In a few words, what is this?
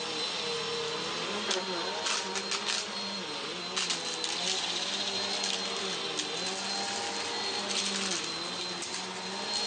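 vacuum cleaner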